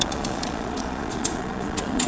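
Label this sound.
feeler gauge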